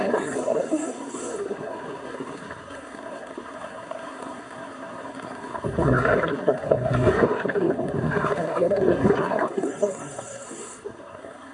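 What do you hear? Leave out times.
Scuba diver breathing through a regulator underwater.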